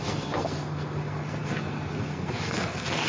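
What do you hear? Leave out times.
A person climbing into a car's driver's seat.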